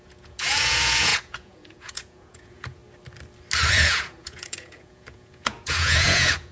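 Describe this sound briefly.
Cordless electric screwdriver running in three short bursts, driving the screws that pull the clipping head tight onto an Oster Clipmaster clipper, with a few light clicks between the bursts.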